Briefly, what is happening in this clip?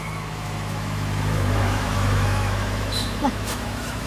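A motor vehicle's engine running.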